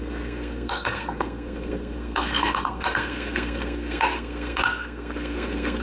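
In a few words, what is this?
whisk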